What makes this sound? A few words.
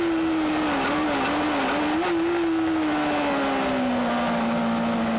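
motorcycle engine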